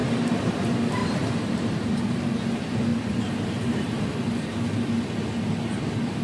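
Passenger express train running along the track: a steady rumble of the coach and wheels on the rails, with a constant low hum underneath.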